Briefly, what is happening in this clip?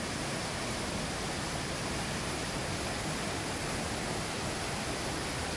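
Waterfall and cascading stream rushing over rocks: a steady, even rush of falling water that does not change.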